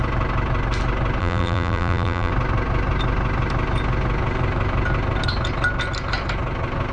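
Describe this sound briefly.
Farm tractor's diesel engine idling steadily, with a few light clicks over it.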